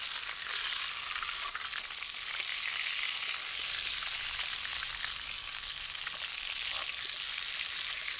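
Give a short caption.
A slice of pork sizzling steadily in hot bacon grease in a titanium fry pan, with occasional light clicks and scrapes of a spatula moving it in the pan.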